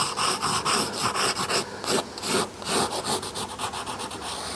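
Pencil drawing on paper: a run of short scratching strokes as lines are drawn and curved.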